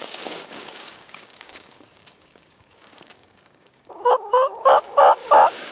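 A wild turkey gobbler gobbles once, close by: a rapid rattling series of about five notes lasting about a second and a half. Before it, dry leaves rustle underfoot.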